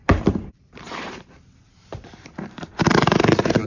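Cardboard mailer box's perforated tear strip being ripped open: a loud, fast crackling rip in the last second. Before it, two sharp knocks and a brief rustle as the box is handled.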